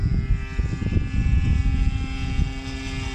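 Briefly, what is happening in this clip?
Engine of a Seagull Edge 540 radio-controlled aerobatic model plane droning steadily overhead.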